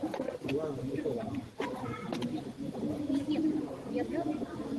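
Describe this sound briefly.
People talking quietly, with a bird calling and a few sharp clicks.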